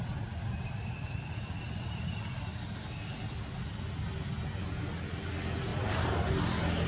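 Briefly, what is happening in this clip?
Steady low engine hum of nearby motor traffic, with two vehicles passing.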